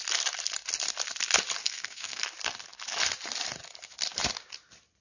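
Foil wrapper of a trading card booster pack being torn open and crinkled: a dense crackling with sharp crackles, dying away about four and a half seconds in.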